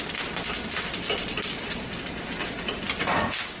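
A metal fork tapping and scraping against a nonstick frying pan while scrambling eggs: irregular clicks, several a second, with two louder knocks near the end. Under them runs a low sizzle of the eggs frying.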